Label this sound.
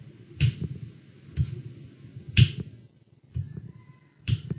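taps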